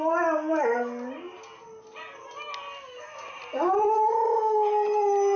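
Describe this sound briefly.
Czechoslovakian Wolfdog howling: a series of long, fairly steady howls with pauses between, each dropping in pitch as it ends.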